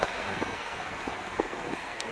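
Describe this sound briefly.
Road-works machinery, a jackhammer-like breaker, hammering rapidly.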